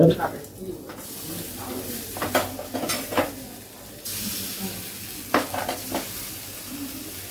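A man's voice briefly at the start, then a few faint, scattered taps and clicks of kitchen utensils being handled during food preparation.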